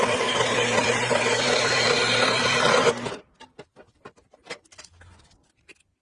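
Horizontal metal-cutting band saw running through steel plate, a steady motor hum and blade noise that cuts off abruptly about three seconds in as the cut finishes. A few light clicks and knocks follow as the cut steel pieces are handled.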